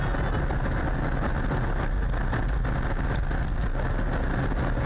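Steady engine and road noise inside a moving car's cabin.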